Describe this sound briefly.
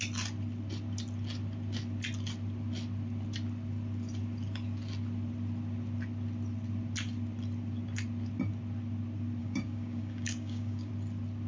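Eating crispy fried chicken: chewing, with scattered sharp crunches and crackles as the breaded coating is torn apart by hand and bitten. A steady low hum runs underneath.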